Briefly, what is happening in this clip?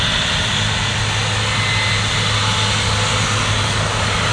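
Case IH 9120 Axial-Flow combine harvester running steadily under load while cutting wheat: a constant low diesel engine drone with a rushing hiss of threshing and crop that swells and fades a few times.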